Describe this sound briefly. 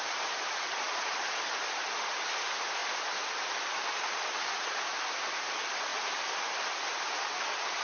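Waterfall: falling water in a steady, unbroken rush, bright and hissy with little deep rumble.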